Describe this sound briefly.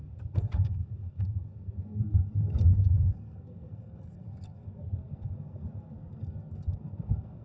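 Road and engine noise heard inside a moving car.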